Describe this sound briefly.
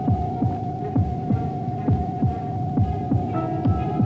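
Film soundtrack suspense effect.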